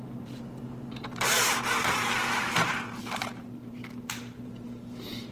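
Hand-tool work on a microwave's control-panel housing: a burst of noise lasting about a second and a half, beginning about a second in, then several sharp clicks and knocks of a screwdriver against plastic and metal parts, over a steady low hum.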